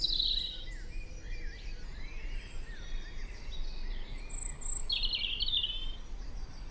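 Garden birds singing: a quick high descending trill near the start and another about four and a half seconds in, with fainter swooping chirps between.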